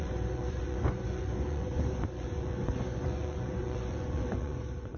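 Boat motor running steadily under way, with a few sharp knocks along the way. The sound cuts off suddenly at the end.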